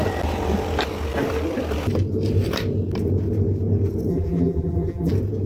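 A steady low hum with a few sharp clicks and light scraping from small metal hand tools working a gold necklace.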